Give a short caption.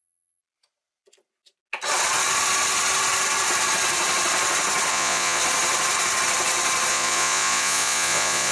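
Small benchtop metal lathe running, spinning a metal rod held in its three-jaw chuck.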